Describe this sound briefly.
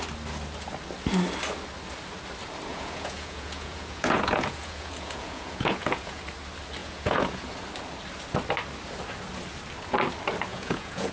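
Cherry tomatoes being snapped off the vine and dropped into a plastic punnet.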